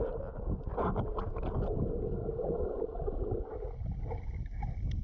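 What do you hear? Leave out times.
Underwater sound picked up by an action camera during snorkeling.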